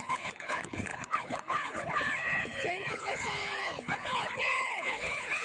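Sideline crowd at a children's netball match shouting and cheering, many high voices overlapping at once, with scattered sharp knocks in the first half.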